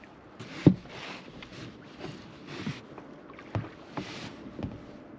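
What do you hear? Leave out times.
Irregular splashing and sloshing water.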